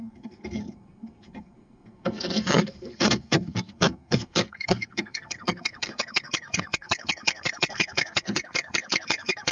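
Barn owl landing with a thump at a nest box entrance, then calling inside the box in a rapid, even series of short calls, about five a second.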